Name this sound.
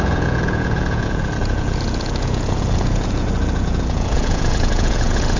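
paramotor engine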